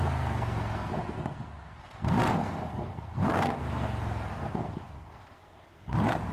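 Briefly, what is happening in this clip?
Mercedes W212 E63 AMG's V8 running through a MEC Design 'Earthquake' aftermarket exhaust, the quieter of its two versions.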